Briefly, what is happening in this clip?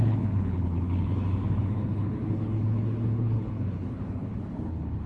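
Dodge Charger SRT's V8 exhaust idling with a steady low burble.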